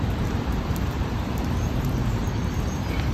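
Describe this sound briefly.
Outdoor ambient noise: a steady low rumble with a few faint, short high chirps.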